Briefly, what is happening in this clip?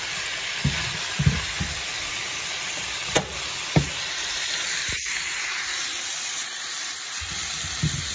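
Ground meat, bell peppers and onions sizzling steadily in a nonstick skillet while a spatula stirs them, scraping and knocking against the pan at irregular moments.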